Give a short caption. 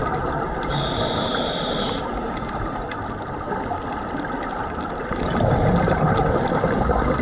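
Scuba diver breathing through a regulator underwater.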